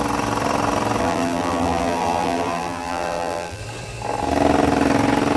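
Drill press running while a cutting tool bites into metal as the quill is fed down, giving a steady pitched whine over the motor's hum. The whine comes in two stretches of a few seconds each, with a short lull between them.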